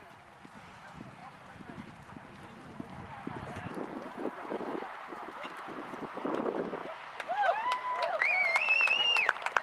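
Horse's hoofbeats on a sand arena during a show-jumping round. From about three-quarters of the way in come people's drawn-out whooping cheers, with a few claps near the end as the round finishes clear.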